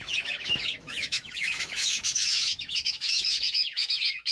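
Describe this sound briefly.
A flock of budgerigars chattering and warbling in a dense, unbroken stream of chirps and squawks.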